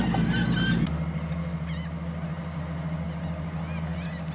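A boat engine running with a steady low hum while many birds call over it in short, arching cries. About a second in, the sound changes abruptly and the bird calls thin out to a few.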